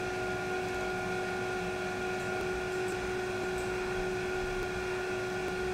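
Steady electrical hum with faint hiss, a few steady tones, and no other events.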